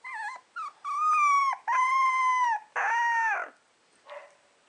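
Very young puppy howling: a few short wavering yips, then three long high howls of just under a second each, the last one sliding down in pitch, and a short faint whimper near the end.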